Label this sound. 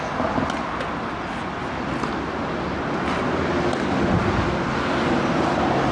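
tennis racket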